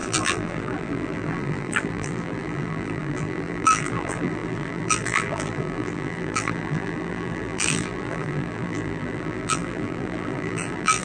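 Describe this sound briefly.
Spatula clinking and scraping against a wok while stirring chicken in sauce: irregular sharp knocks, a dozen or so, over a steady low hum.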